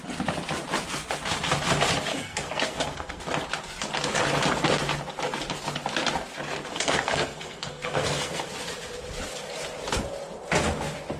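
Gritty, irregular scraping and rustling as jointing compound is spread over the joints of a wet cobblestone floor, with a knock near the end.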